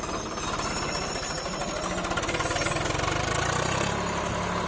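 Tractor diesel engine running with a fast, even knock of firing pulses. It grows louder about three seconds in.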